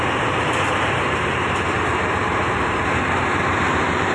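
Steady din of a ship's engine-room machinery and ventilation: a constant low hum with a hiss over it, a little louder from about three seconds in.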